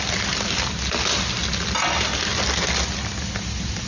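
Mackerel fillets sizzling gently in a frying pan, with a few short crinkles of a plastic bag being handled about one and two seconds in.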